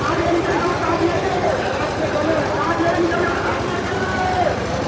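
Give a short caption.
A large crowd of men shouting and calling out together, many voices overlapping at once, over a steady low rumble.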